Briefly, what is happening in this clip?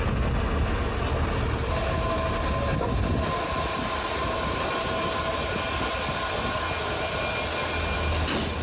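Engine of a wheeled rotary drilling rig running with a steady low rumble as the rig climbs steel loading ramps onto a trailer, with a few metallic clunks.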